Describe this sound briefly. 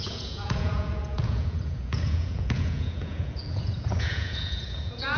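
A basketball game in a large echoing gym: the ball bouncing on the hardwood court, with players' shouted calls through the play.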